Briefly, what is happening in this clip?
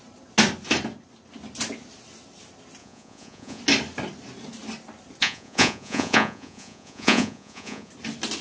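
Broken rock being handled and struck.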